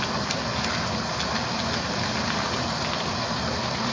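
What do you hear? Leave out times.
Vegetable curry in coconut milk simmering in a wok over a gas flame: a steady bubbling hiss with faint crackles, and a spatula stirring through it now and then.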